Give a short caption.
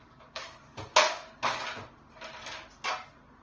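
Scattered knocks and clinks of a stepladder being climbed and tools being handled.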